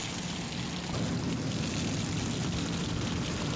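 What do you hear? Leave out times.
Water spraying from a garden-hose nozzle onto mud on a wire-mesh sieving screen, a steady hiss.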